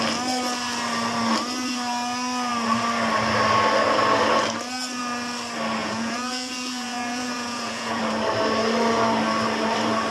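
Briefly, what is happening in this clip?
Electric hand blender running steadily, its motor humming with one steady pitch as the blade churns fresh cream and cold water into butter. The sound wavers slightly as the blade moves through the cream and grows a little louder late on.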